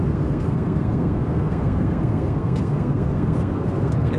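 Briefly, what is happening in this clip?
Steady low roar of a jet airliner's cabin in flight.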